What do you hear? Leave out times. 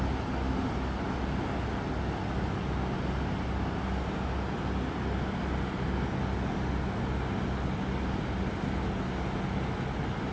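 A boat's engine running steadily, a low drone with a pulsing rumble underneath, mixed with a steady rushing noise.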